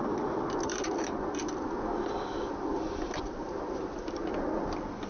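A few light metallic clicks and clinks as a door hinge pin bolt and nut are handled and fitted into a truck door's hinge bracket, over a steady background noise.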